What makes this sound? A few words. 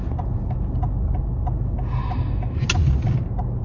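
car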